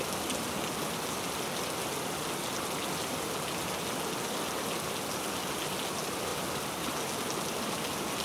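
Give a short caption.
Steady rain: an even hiss with a fine patter of drops.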